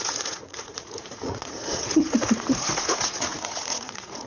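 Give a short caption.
Packaging crinkling and rustling as a Bernese Mountain Dog noses through a box of toys and treats, with small irregular clicks.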